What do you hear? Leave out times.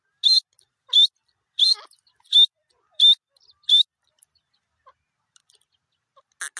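Grey francolin calling.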